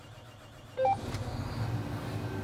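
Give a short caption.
A John Deere combine's diesel engine being started: a short warning beep.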